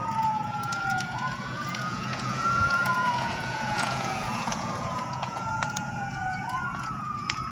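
Two or more fire truck sirens wailing together, their pitches slowly rising and falling and overlapping. A steady pitched hum comes in near the end.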